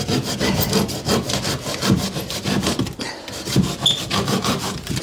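Handsaw cutting plasterboard in short, rapid strokes, the blade held tight against the timber frame of a window opening. There is a brief pause a little past halfway.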